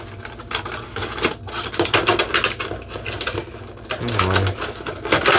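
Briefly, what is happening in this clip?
Cardboard toy box being opened by hand.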